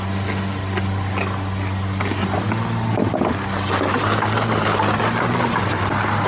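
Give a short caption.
A goat rooting and wrestling with its head inside a cardboard box: irregular cardboard crackles, scrapes and knocks.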